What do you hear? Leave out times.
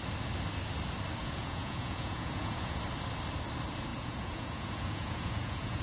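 A woman's 'whistling breath': one long, unbroken hiss of breath into a close headset microphone. It is a calming breath-work exercise that freedivers use before a breath-hold.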